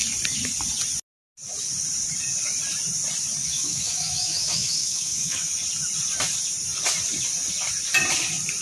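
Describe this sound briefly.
Steady high-pitched insect chorus.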